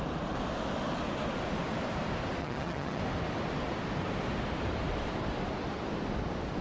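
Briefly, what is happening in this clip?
Steady surf of ocean waves washing ashore, with wind on the microphone.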